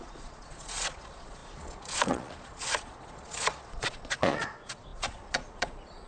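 Chef's knife chopping fresh leafy herbs on a wooden cutting board: about a dozen irregular knocks of the blade against the board, a few of them heavier.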